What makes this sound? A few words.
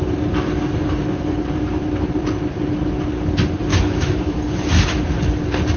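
knocks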